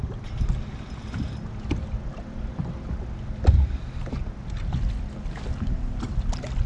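Gusty wind rumbling on the microphone from a small fishing boat on open, choppy water, with scattered small clicks and knocks and a faint steady low hum. One strong gust comes about halfway through.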